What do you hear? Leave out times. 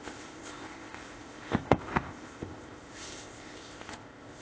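Plastic centre-console trim pieces being handled, with scattered sharp clicks and knocks and some scraping and rubbing over a steady background hiss.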